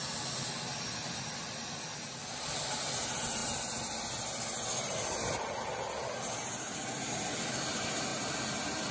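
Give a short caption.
Model gas-turbine engine of a scale Lama helicopter running at full throttle: a steady jet whine whose high tones slowly rise in pitch.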